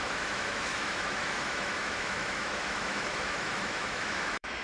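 Loud, steady rushing background noise with no distinct events, broken by a split-second dropout near the end.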